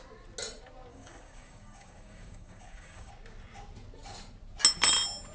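Steel spanner clinking against metal: a faint knock about half a second in, then two sharp clinks in quick succession near the end that ring briefly.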